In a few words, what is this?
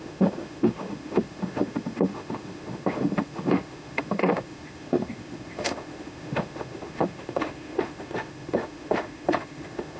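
screwdriver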